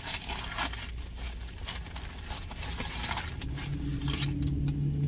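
Paper and cardboard takeout food packaging being handled: irregular rustling and scraping that thins out toward the end. A steady low hum comes in about four seconds in.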